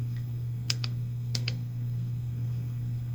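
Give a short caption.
A steady low hum with a few light, sharp clicks.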